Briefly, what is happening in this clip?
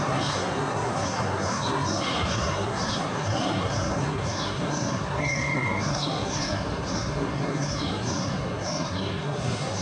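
City street traffic noise with a small bird chirping over and over in short high notes.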